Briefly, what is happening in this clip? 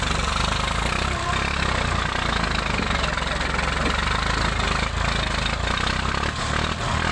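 Farm tractor's diesel engine running steadily under load while it drags a trolley over rough rock.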